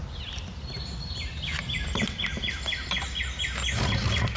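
A songbird singing a rapid run of short, repeated chirps, about five a second, beginning about one and a half seconds in, with a couple of faint clicks from cords being handled.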